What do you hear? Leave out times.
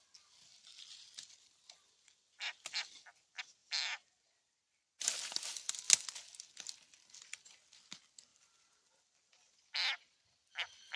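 A frog seized by a snake, giving repeated short distress cries in irregular bursts, mixed with dry leaves crackling and rustling as they struggle.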